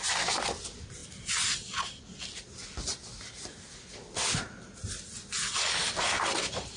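Sheets of scrapbook paper rustling and sliding over one another as they are lifted off a stack and set aside, in several short swishes, the loudest about four seconds in.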